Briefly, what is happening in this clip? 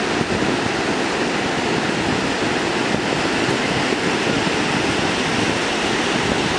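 Ocean surf breaking and washing ashore in a steady, even rush of noise.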